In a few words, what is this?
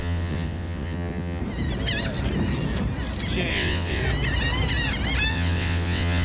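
honking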